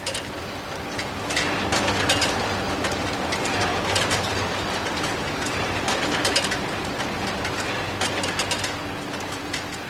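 Fabric printing machinery running: a steady low hum with irregular clicking and clattering over it, swelling up over the first second or two.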